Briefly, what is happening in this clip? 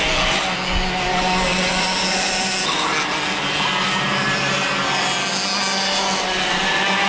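Several small two-stroke kart engines racing, their pitch rising and falling as the karts speed up out of corners and back off into them, with more than one engine often heard at once.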